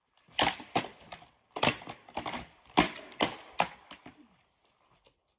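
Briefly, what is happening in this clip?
Weapons striking wooden shields in a sparring exchange.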